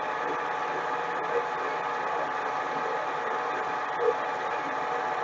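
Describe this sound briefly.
Harbor Freight mini lathe running under a cut, its motor and drive giving a steady whine of several tones.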